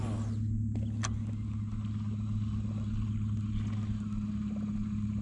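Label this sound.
boat motor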